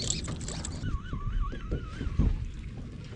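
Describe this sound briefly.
Boat motor running steadily at low revs.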